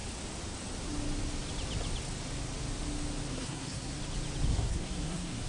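Steady wind rushing through grass and trees, with a low gust buffeting the microphone near the end, over a faint hum of distant road traffic. Two short runs of faint quick chirps come through.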